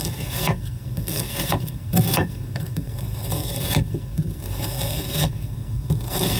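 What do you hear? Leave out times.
Kitchen knife slicing through balls of kinetic sand.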